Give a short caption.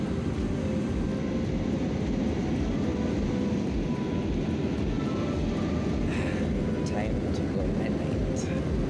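Steady low rumble of jet airliner cabin noise in flight, with a faint steady hum on top. Faint voices come and go in the background.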